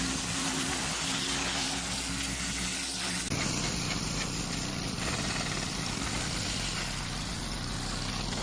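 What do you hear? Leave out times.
Gas-engine pressure washer running steadily while its wand blasts water against a truck's hood and camper shell. The sound shifts abruptly a couple of times.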